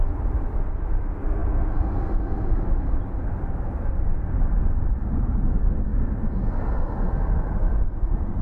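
Jet engines of a twin-engine Airbus A320-family airliner climbing away after takeoff: a steady, deep rumble with no sudden changes.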